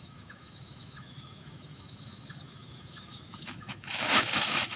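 Thin plastic bag crinkling and rustling as a hand drops a small fish into it and handles the catch, beginning about three seconds in, in two loud spells. Faint insect chirping repeats steadily underneath.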